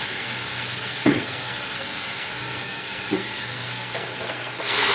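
Olive oil frying in a pan with a steady sizzle, and a short utensil knock about a second in. Near the end the sizzling turns suddenly much louder.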